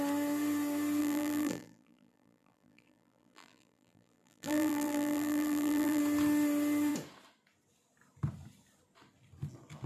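Vacuum pump of a Weller desoldering gun running in two bursts of about two seconds each, a steady hum over a hiss, sucking solder from the leads of a shorted MOV to free it from the board. A few light knocks of the board being handled follow near the end.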